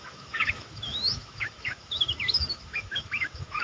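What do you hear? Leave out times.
Bulbuls calling in a quick series of short chirps and whistled notes around a caged decoy.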